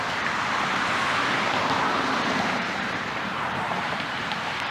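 Steady hiss of road traffic, swelling slightly about two seconds in.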